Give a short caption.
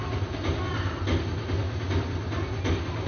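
A steady low hum with irregular faint clicks.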